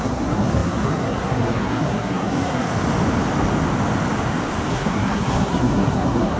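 Strong wind blowing across the microphone over rough surf breaking on the shore: a steady, unbroken rush.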